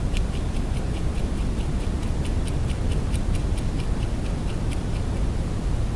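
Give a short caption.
A European badger scratching its fur with its claws while grooming.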